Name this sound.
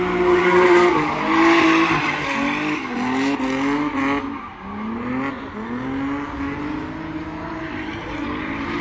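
car engine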